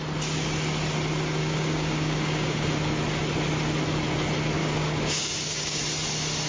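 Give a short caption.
A Great Western Railway Networker Turbo diesel multiple unit at the platform.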